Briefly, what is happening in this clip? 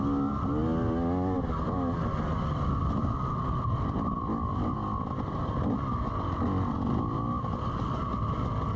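2020 TM EN300 TPI two-stroke dirt bike engine revving up and down over and over while riding a trail.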